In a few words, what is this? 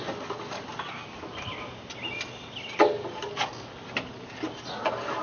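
alternator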